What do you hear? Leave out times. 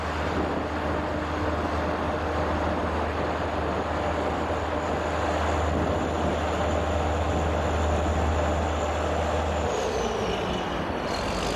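Scania P440 6x6 tipper trucks loaded with sand driving away up a muddy haul road, their straight-six diesel engines running steadily under load.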